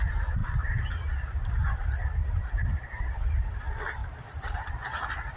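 Outdoor ambience while walking on dry grass: a steady low wind rumble on the phone's microphone and soft footsteps, with faint, irregular sounds in the distance.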